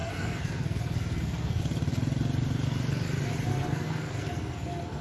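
A motorcycle engine passing close by on the street, growing louder to a peak about halfway through and then fading away.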